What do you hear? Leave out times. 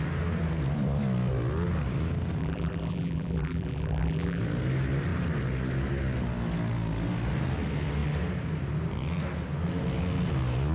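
Pit bike engines revving up and down, their pitch rising and falling constantly as the bikes ride the track.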